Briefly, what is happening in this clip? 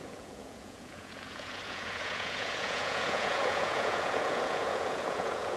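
Surf washing up a pebble beach, the water drawing back over the stones so they tumble and rattle.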